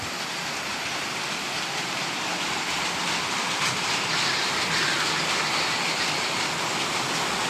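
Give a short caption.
Textile-factory machinery running.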